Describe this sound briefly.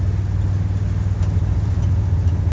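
1960 Ford F100 pickup cruising steadily in third gear, heard from inside the cab: a steady low engine drone with road noise. The engine is not yet fully warmed up.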